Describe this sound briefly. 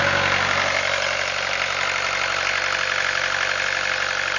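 1981 VW Rabbit's four-cylinder diesel engine idling steadily.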